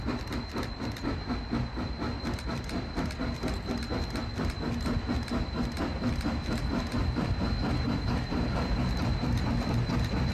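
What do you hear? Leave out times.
Valley Railroad 2-8-2 Mikado steam locomotive #40 approaching under steam with its train, its exhaust beat and running gear growing steadily louder as it nears.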